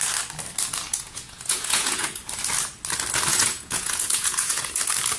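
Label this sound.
packaging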